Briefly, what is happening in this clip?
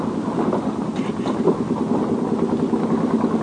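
Footsteps on a walkway of lashed bamboo slats, the bamboo creaking and clattering underfoot with a few sharper knocks.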